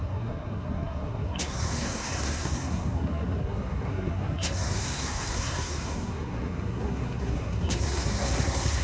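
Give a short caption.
Petrol-station air hose inflating a bicycle tyre through its valve.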